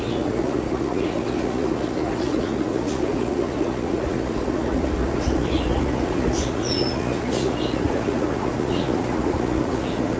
Ditmars Steinway, Queens, NY, USA - Petland Discount Aquarium and Bird Section
Petland Discount Aquarium and Bird Section